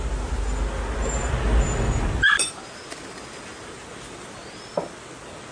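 Small hand tool worked against a metal lathe handwheel: low rumbling handling noise, then a short high-pitched chirp about two seconds in, then two light metallic clicks about a second apart.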